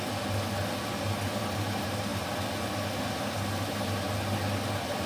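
Steady low mechanical hum of a running kitchen appliance with a light hiss, and a single sharp click near the end.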